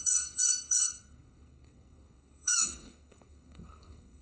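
Rubber squeaky dog toy squeezed by hand: four quick squeaks in the first second, then one more a little under three seconds in.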